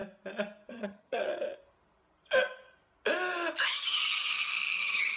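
A man sobbing in short gasping bursts, about three a second, then after a brief pause breaking into one long, strained, loud wail.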